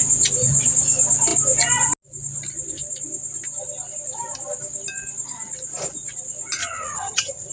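Crickets chirping: a steady, high, rapidly pulsing trill. It cuts out for a moment about one and a half seconds in and comes back quieter. Light scattered clicks of plates and utensils are heard under it.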